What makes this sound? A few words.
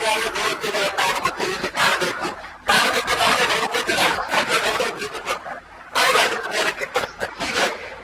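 voice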